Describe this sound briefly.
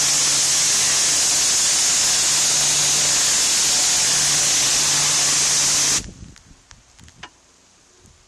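Pressure washer wand spraying a high-pressure water jet onto a brick wall: a loud, steady hiss with a low hum underneath.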